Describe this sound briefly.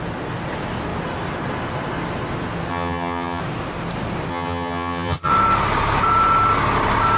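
Steady street traffic hum.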